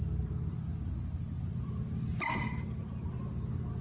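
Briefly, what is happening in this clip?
Toddler crying.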